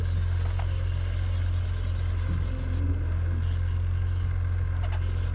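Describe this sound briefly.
Boat engine running steadily at trolling speed, a constant low drone.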